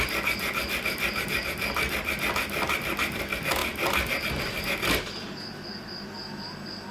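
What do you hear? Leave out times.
Saw blade of a Leatherman Super Tool 300 EOD multi-tool cutting a metal tube held in a bench vise.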